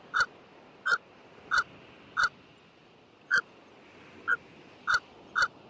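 Pelican calling: a series of short, alike calls, about eight of them, roughly two-thirds of a second apart, over a faint steady hiss.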